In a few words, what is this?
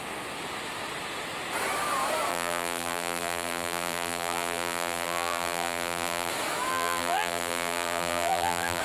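waterfall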